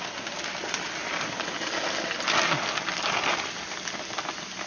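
Browned ground beef sizzling in a cast-iron skillet while frozen cooked rice is poured in from a plastic bag, the grains pattering onto the hot meat. The noise swells about two and a half seconds in.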